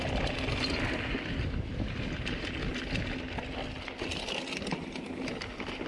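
Mountain bike riding fast down a dirt singletrack: tyres running over packed dirt and dry leaves, with wind rushing across the microphone and frequent sharp clicks and rattles from the bike.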